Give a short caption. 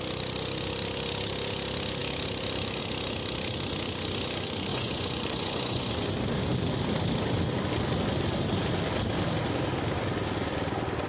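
Minibike's small engine running steadily while riding, its pitch rising and falling with the throttle, with wind noise over it.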